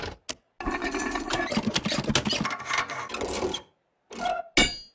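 Rapid mechanical clicking and rattling of metal fittings on a vintage car, such as a filler cap being twisted open. It is broken by a couple of abrupt drops to silence, with a sharp hit at the start and another near the end.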